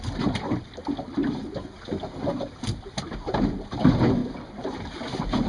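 Small boat drifting at sea, engine off: water slapping against the hull with wind noise. Two sharp clicks come about two and a half seconds in, a third of a second apart.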